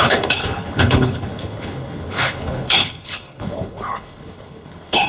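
Steel tools clanking and knocking against metal: a few separate sharp hits, the loudest just after the start and about three seconds in, with another near the end.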